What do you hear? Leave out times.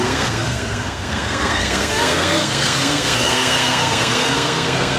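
Honda police motorcycle engine revving up and easing off again and again as it is ridden through a tight cornering course, its pitch rising with each burst of throttle and dropping back.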